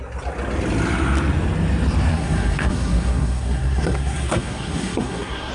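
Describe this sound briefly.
The front door of a Renault Espace IV being opened from outside, with a few sharp clicks and knocks from the handle and latch.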